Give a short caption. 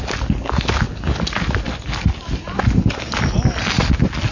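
Footsteps on a gravel path at walking pace, an irregular series of short low thuds.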